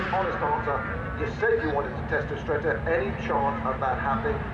Castle Donington, UK - British Motorcycle Grand Prix 2002 ... 250 ...
British Motorcycle Grand Prix 2002 ... 250 qualifying ... one point stereo mic to minidisk ... commentary ... time optional ...